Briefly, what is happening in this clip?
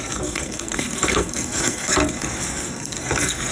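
Ooni gas-fired pizza oven running, its burner hissing while the pizza on the stone sizzles and crackles with irregular sharp pops as it bakes.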